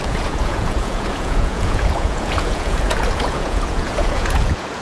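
Lake water lapping at the edge of thawing ice, under a low rumble of wind. The rumble cuts off abruptly about four and a half seconds in, leaving a softer hiss of water.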